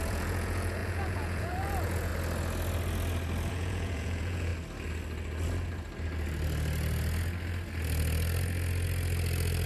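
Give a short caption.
Powertrac Euro 45 tractor's diesel engine running under load as the tractor works to get out of deep loose sand; its steady low note shifts in pitch and level several times.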